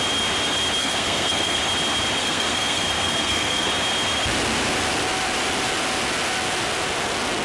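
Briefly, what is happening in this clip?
Jet engines of jet-powered semi trucks running with their afterburners lit: a loud, steady rushing noise under a high whine.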